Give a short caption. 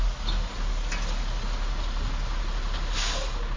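Dump truck's engine running under load as its hydraulic hoist tips the bed and dumps a heavy load of dirt.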